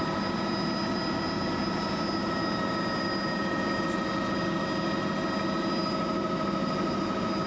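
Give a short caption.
Steady engine drone that does not change, with several held tones over a constant rushing noise.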